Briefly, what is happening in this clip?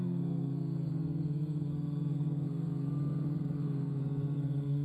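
Multirotor drone's electric motors and propellers, heard from a camera on the craft itself: a loud steady buzz whose pitch wanders up and down a little as the throttle changes.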